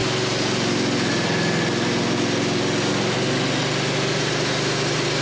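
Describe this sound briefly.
Wood-Mizer LT15 portable band sawmill running, sawing through a hard maple log: a steady engine note under the hiss of the band blade in the wood.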